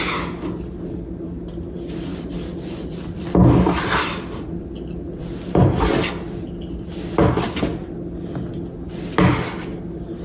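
A long slicing knife saws through a roasted stuffed chicken leg with a rasping sound. Each slice ends in a knock of the blade on a bamboo cutting board, about every two seconds.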